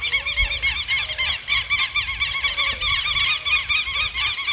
Brazilian bird - Gralha, recorded in Recanto da Saudade, in São Joaquim, Santa Catarina, Brasil.